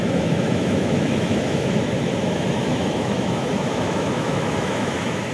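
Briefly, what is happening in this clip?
Heavy storm surf breaking and washing up the beach: a continuous deep rush that swells and eases with the waves.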